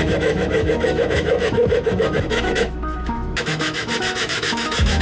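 Fast back-and-forth strokes of a hand rubbing on plywood, in two runs with a short break about three seconds in.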